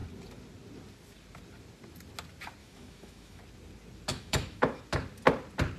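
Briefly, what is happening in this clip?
Hammer driving nails into a window frame.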